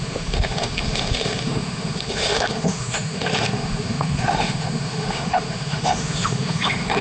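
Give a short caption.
Young cattle eating feed out of a plastic bucket: faint, irregular crunching, snuffling and knocks as their muzzles work in the bucket.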